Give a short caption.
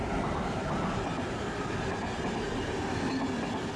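Passenger train of ICR coaches with an NS class E186 electric locomotive running past at speed.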